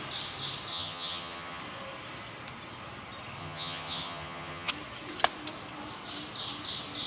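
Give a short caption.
A small bird calling faintly.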